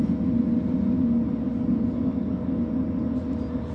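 JR Hokkaido H100 diesel-electric railcar heard from inside the car: a steady low drone of its running engine and electrical equipment, with a constant hum tone over it. A short knock comes near the end.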